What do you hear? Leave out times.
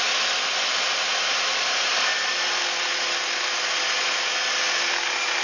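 A Ryobi angle grinder with a thin cut-off disc cutting through a steel flat bar, throwing sparks.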